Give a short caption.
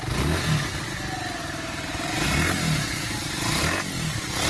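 Sinnis Scrambler 125's single-cylinder engine idling.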